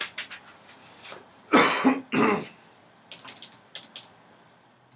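A man coughs twice in quick succession about one and a half seconds in, the loudest sound, with scattered light clicks before and after.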